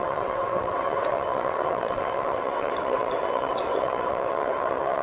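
Rad Power Bikes 2018 RadMini electric bike riding at steady speed: a steady whine from its hub motor over tyre and wind noise, with a few scattered light ticks.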